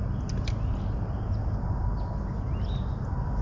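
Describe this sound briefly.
Birds chirping, with short rising calls scattered throughout, over a steady low rumble.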